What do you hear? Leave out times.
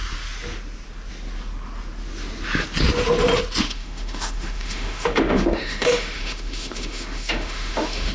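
Steel open-end wrench clinking against steel hydraulic coupler fittings.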